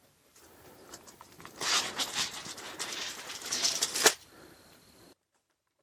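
Steel tape measure blade retracting into its case with a rattling whir that builds up over a couple of seconds and ends in a sharp snap as the hook hits the case.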